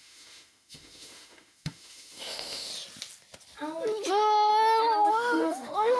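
A child singing wordlessly in long, wavering notes, starting about four seconds in. Before that there are only a few faint clicks.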